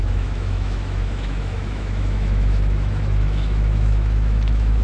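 Steady low engine rumble, like a vehicle running, growing a little louder about halfway through.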